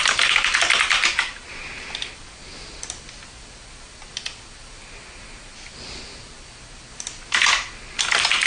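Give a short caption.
Typing on a computer keyboard.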